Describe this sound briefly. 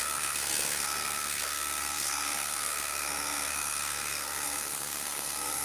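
Milwaukee M12 Fuel 12-volt brushless impact driver hammering without a break as it drives a 6-inch, half-inch lag screw into a log under heavy load.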